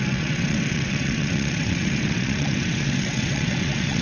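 Radio-controlled model helicopter in flight, its motor and rotor blades making a steady drone.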